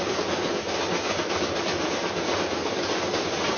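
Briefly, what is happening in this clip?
Washing machine spinning with a heavy unbalanced load, shaking itself apart in a loud, steady, fast clattering rattle.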